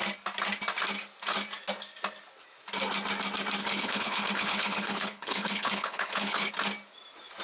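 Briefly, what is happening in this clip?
Industrial sewing machine stitching through canvas and leather bag parts: rapid, even needle clatter over a steady motor hum.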